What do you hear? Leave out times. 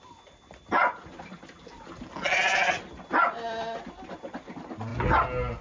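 Sheep bleating repeatedly, one call after another.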